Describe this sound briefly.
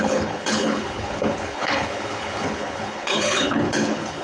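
A spatula scraping and clinking against a metal kadai, stirring ground coriander and spices into fried onions. It comes in irregular strokes.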